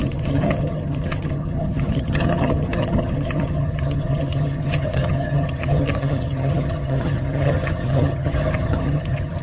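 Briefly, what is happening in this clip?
Mountain bike ridden hard over rough ground: steady low wind rumble on the microphone, with constant clicking and clatter from the tyres and frame.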